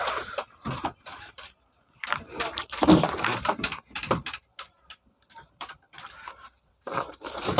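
Handling noise on a wooden workbench: a string of irregular knocks, clicks and rustles in short clusters as tools and a small cardboard box are picked up and set down.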